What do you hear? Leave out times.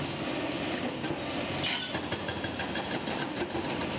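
Hydraulic breaker hammer on a CAT 349E excavator pounding concrete in a fast, continuous rattle, over the excavator's diesel engine running under load.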